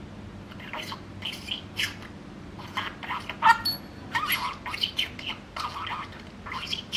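Budgerigar chattering in quick bursts of warbles and squawks, the babble of a talking budgie.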